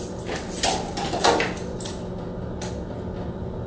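A few soft clicks and small knocks, bunched in the first second and a half with a couple more later, over a steady low hum in a quiet room.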